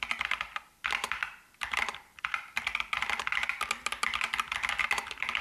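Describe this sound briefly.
Typing on a Drop OLKB Planck V7 40% mechanical keyboard with tactile switches in a polycarbonate case.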